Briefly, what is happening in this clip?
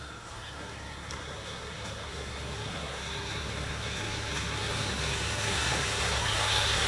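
Tractor diesel engines running in mud, in three separate clips.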